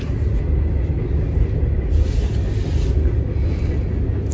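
Steady low rumble of a passing train, with a short rustle of paper or a record sleeve being handled about two seconds in.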